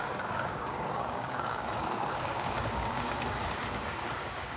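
Model electric train, a New Haven locomotive pulling streamlined passenger cars, running past on the layout's track: a steady rumble and clatter of its wheels and motor.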